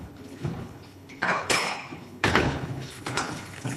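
Metal kitchen utensils clattering: a spoon scraping and knocking against cookware in several strokes, the loudest about one and a half and two and a half seconds in.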